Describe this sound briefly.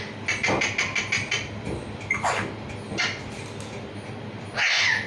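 Alexandrine parakeet giving harsh screeching calls.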